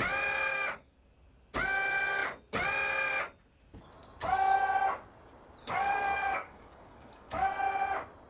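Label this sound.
linear actuator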